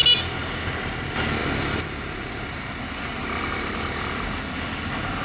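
Two short, loud horn beeps close together just after the start, then the steady engine and road noise of a motorcycle riding in traffic.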